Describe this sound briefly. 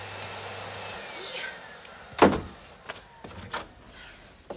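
Vacuum cleaner motor switched off.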